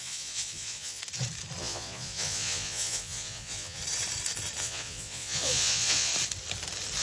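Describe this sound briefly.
Handling noises as raw chicken wings are laid out in a wire grill basket on a wood stove and the basket is shut: rustling, light metal clinks and a few sharp clicks, with faint crackles.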